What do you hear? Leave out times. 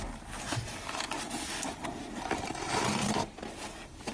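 A cardboard mailing box being opened by hand: twine pulled off, and the flaps worked loose and lifted. Irregular scraping and rustling of cardboard, broken by sharp clicks.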